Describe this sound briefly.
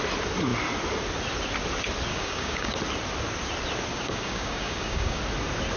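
Outdoor background of insects buzzing, with a few brief light clicks scattered through it.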